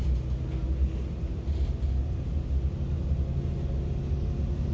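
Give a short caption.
Inside a moving city bus: a steady low rumble of the engine and road, with an engine hum that drifts slowly in pitch and a few light rattles.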